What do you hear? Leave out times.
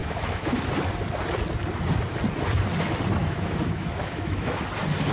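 Wind gusting across the microphone aboard a boat on open sea, with sea water washing around the hull and a few soft low buffets.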